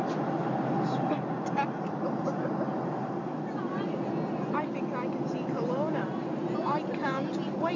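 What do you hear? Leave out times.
Steady cabin noise of a jet airliner in flight: engine and airflow noise.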